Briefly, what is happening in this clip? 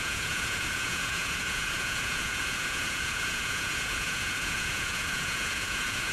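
Waterfall: a steady hiss of falling water.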